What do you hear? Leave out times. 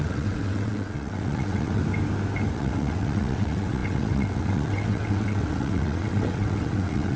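Titanium alcohol stove burning steadily under a titanium pot, a low even rumble with a few faint ticks.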